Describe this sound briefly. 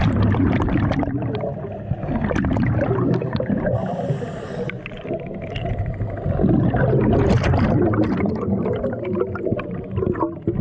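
Scuba diver breathing through a regulator underwater.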